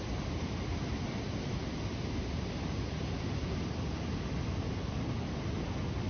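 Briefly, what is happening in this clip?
Niagara Falls' steady, loud rush of falling water: a dense, even noise with no breaks.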